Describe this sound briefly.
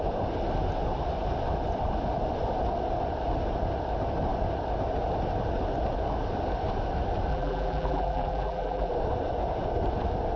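Passenger train carriage running steadily at speed, heard from its window: a continuous rush of wheels on rail and passing air, in heavy rain.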